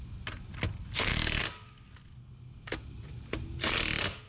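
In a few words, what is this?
impact wrench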